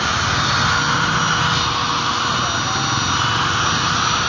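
Makita 9500 angle grinder, its motor rewound for 220 V, running free with no disc fitted: a steady, even motor whine.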